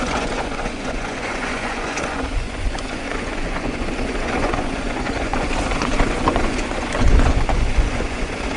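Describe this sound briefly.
Electric mountain bike riding down a loose, rocky dirt road: tyres crunching over gravel and the bike rattling over rocks, with scattered sharp knocks. It gets louder as the descent gets rougher.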